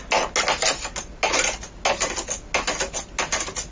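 Irregular clicks and light rattles from working a domestic punchcard knitting machine, with plastic and metal parts knocking against the needle bed as it is reset to re-knit the first row.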